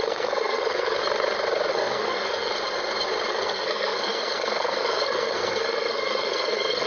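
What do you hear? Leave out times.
A helicopter flying in low and hovering over a helipad on a landing approach: loud, steady rotor and engine noise with a thin high whine.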